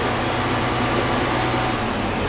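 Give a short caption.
Lexion combine's engine running with the cab blower fan going, heard from inside the cab, as a steady hum.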